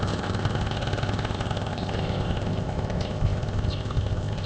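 An engine running steadily at an even pitch, a constant low hum; it cuts off suddenly near the end.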